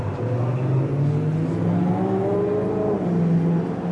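A car engine accelerating, its pitch rising steadily for about two seconds, then dropping back about three seconds in and holding.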